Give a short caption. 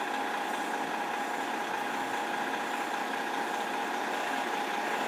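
Fire engine's diesel engine idling steadily in the bay, with an even hum that holds the same pitch and level throughout.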